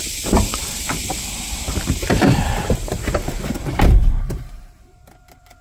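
A Toyota Prius car door is opened with a few clicks and knocks, then shut with a heavy thump about four seconds in. After the thump the outdoor background gives way to the quiet of the closed cabin.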